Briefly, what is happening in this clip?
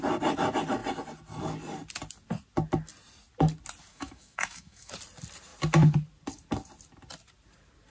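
Paper and a plastic liquid-glue bottle being handled on a cutting mat.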